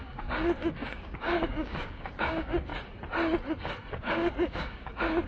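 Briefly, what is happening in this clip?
A runner breathing hard at race pace.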